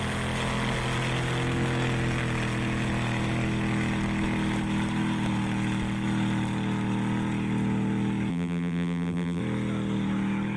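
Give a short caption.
Vintage tractor engine running hard under full load as it drags a weight-transfer sled. The deep note holds mostly steady with a few small dips in pitch.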